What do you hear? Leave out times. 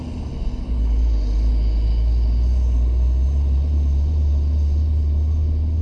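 Diesel engines of Hino hauling dump trucks running under load as they drive past, a loud low drone.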